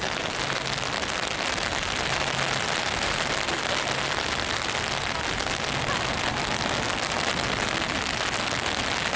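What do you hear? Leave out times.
Steady rain falling, an even hiss of drops on wet ground.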